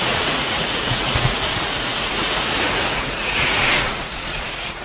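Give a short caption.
Steady loud rushing noise like static hiss.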